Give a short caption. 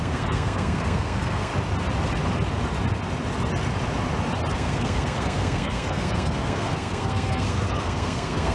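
Long freight train of open-top wagons rolling past close by: a loud, steady rumble of steel wheels on the rails.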